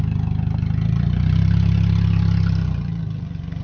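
Pickup truck engine idling with a steady, fast-pulsing low note that dips briefly about three seconds in.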